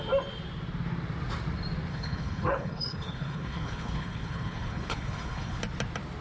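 Steady low rumble of street traffic, with a dog giving short barks at the start and again about three seconds in. A few sharp clicks come near the end.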